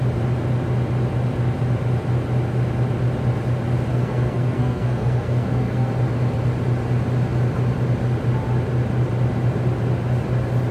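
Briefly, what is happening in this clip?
Orion VII EPA10 transit bus engine idling steadily while the bus stands still, a low even hum with a fast throb.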